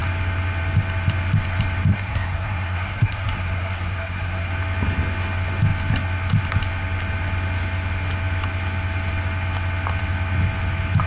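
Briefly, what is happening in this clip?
Irregular clicks from a computer mouse and keyboard keys, single and in short clusters, over a faint steady electrical hum.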